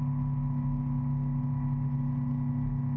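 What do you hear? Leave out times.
Motorboat engine running steadily at speed under the load of towing a tube, with the rush of water in the wake.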